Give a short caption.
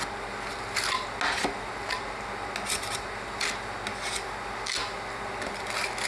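Metal spatulas scraping and spreading frozen ice cream mixed with crushed Cheetos across a steel cold plate, in irregular rasping strokes, some coming in quick clusters.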